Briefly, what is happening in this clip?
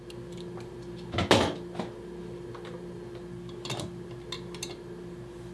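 Wooden desk drawer being worked open by hand: scattered clicks, knocks and rattles.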